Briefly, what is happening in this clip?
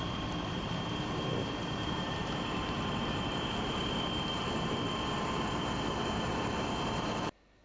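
Rotary snow blower truck running and throwing snow.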